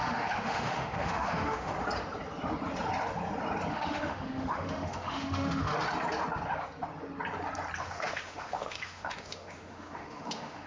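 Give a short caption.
Excavator running, its engine and hydraulics giving a continuous rushing noise that swells and fades.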